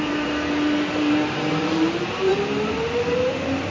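X'Trapolis 100 electric multiple unit moving off from the platform, its traction motors giving a whine that starts rising in pitch about one and a half seconds in as the train gathers speed, over steady running noise with a few knocks.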